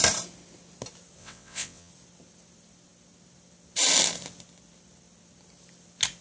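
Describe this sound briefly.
Exposed 28 AWG coil of a rebuildable atomizer being fired on a mechanical mod: scattered metallic clicks and short hissing bursts.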